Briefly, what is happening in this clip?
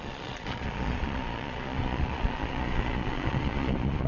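Riding on a motor scooter: steady wind rush on the microphone over the engine's hum, with a faint tone that creeps slowly higher.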